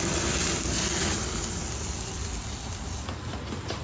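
Tomahawk steak sizzling on a wire grill grate over a flaming charcoal fire, with a steady hiss of rain. A few sharp clicks come near the end.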